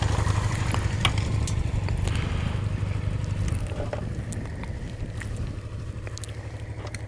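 BMW R1200 GS flat-twin boxer engine idling steadily on a stationary motorcycle, a little quieter after about four seconds, with a few light clicks.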